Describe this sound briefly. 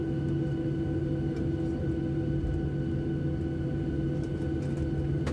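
Jet airliner's engines at takeoff power heard from inside the cabin.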